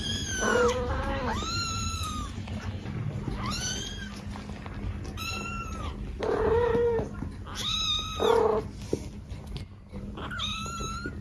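Kittens meowing repeatedly: about seven short, arching mews spread through, most high-pitched and a few lower.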